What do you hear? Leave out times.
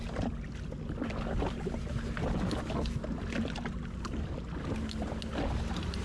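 Wind on the microphone and water slapping a jet ski's hull while a fish is played on a jig rod, with sharp clicks and knocks from the rod and reel being worked.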